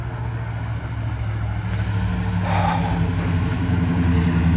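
AMC Gremlin's engine running as the car drives toward the listener on a wet road, its steady engine note growing louder throughout.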